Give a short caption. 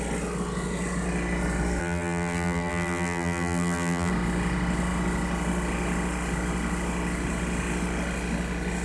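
Blueline Orion 100 oil-sealed vacuum pump running steadily, pulling vacuum on a flask of transmission oil for a vapor pressure test.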